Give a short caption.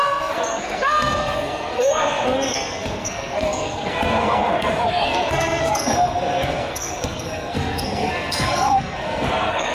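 Basketball game in a large gym: a basketball being dribbled and bouncing on the hardwood court, sneakers squeaking in many short chirps, and spectators and players calling out, all echoing in the hall.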